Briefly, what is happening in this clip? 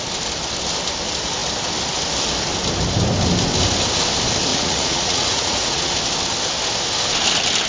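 Heavy storm rain.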